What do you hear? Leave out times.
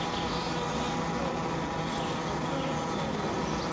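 Honeybees on an open comb buzzing, a faint, steady hum of the colony.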